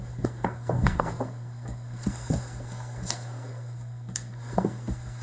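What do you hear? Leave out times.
Dogs' claws clicking and tapping irregularly on a hardwood floor as they play.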